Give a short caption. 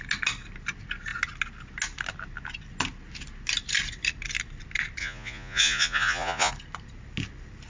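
Hard plastic bike-rack parts clicking and knocking many times as the curved inserts are pushed into their wall brackets and the pieces are set down on a tabletop, with a few brief sliding scrapes.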